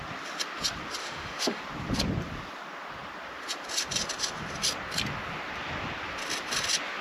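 A knife cutting through a three-strand rope: quiet rubbing strokes with scattered small clicks.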